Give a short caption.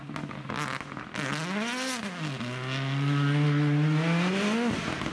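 WRC Rally1 cars, a Hyundai i20 N Rally1 and an M-Sport Ford Puma Rally1, passing at full attack on a gravel stage: their turbocharged engines rev up and drop repeatedly through gear changes and lifts as each car goes by, with gravel spraying from the tyres.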